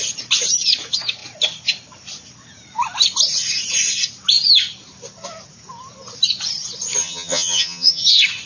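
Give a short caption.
Infant macaque screaming in repeated bouts of high-pitched, rising-and-falling squeals: the distress cry of a baby being refused the mother's milk.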